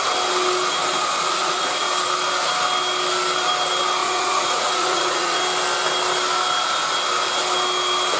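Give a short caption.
Tefal Dual Force TY6751 21.6 V cordless stick vacuum running steadily as it is pushed over a tiled floor: a constant airflow rush with a steady motor whine.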